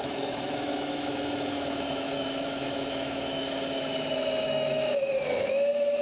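Cordless drill spinning a stepped pocket-hole bit through a Kreg pocket-hole jig into plywood, a steady motor whine. Its pitch sags briefly about five seconds in, then holds steady again.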